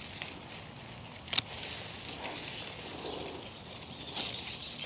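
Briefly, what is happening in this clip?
Hand pruners snipping salvia stems.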